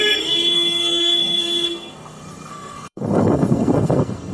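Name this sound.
vehicle horn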